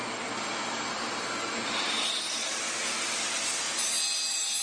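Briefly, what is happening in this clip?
A handheld diamond-blade power cutter cutting the cooktop opening in a Fantasy Brown stone countertop, with a vacuum held at the cut drawing off the dust.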